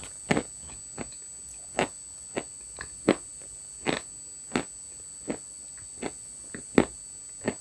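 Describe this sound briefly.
Close-miked crunching bites and chewing of a hard white lump.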